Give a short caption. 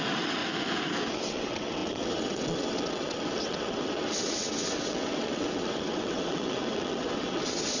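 Gas-fired smoke cannon (fumigator) running with a steady, jet-like burner noise as it vaporises a kerosene and Bipin (amitraz) solution into treatment smoke against varroa mites.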